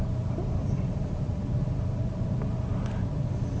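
Steady low room hum with a faint, constant higher tone above it, and no distinct events.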